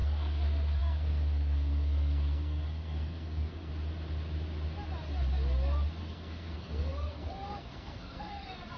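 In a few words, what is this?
truck engine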